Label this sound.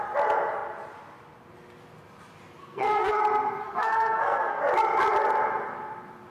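dog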